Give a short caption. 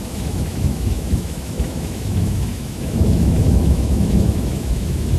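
Thunderstorm ambience.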